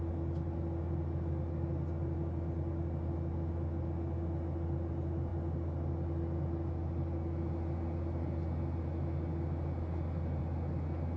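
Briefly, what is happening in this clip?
Steady cabin drone of a Ryanair Boeing 737 at cruise.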